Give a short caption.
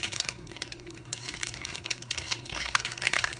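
Clear plastic packaging of a beef smoked sausage crinkling and tearing in irregular bursts as it is pulled open by hand and the sausage worked out. A faint steady hum runs underneath.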